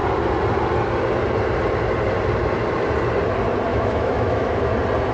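Steady stovetop cooking noise: pots of tomato sauce with meatballs bubbling and sizzling on the burners, over a low hum.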